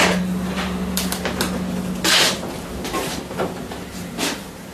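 Furniture handling sounds: a sharp knock at the start, lighter knocks after it, and a short scrape about two seconds in, as someone gets up from a chair at a desk.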